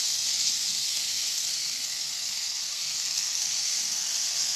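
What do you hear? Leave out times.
TT scale model train running on sectional track: a Tillig Vectron locomotive's motor and wheels, with Hornby Mk3 coaches, give a steady high hiss that swells and eases slowly as the train goes round the layout.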